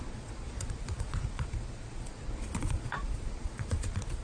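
Computer keyboard keys being typed: irregular single clicks and quick pairs of keystrokes with short pauses between them, as a file path is entered in a terminal.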